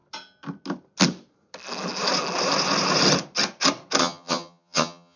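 Cordless drill/driver running for about a second and a half, starting about one and a half seconds in, as it drives a screw. Sharp clicks and taps of handling come before and after it.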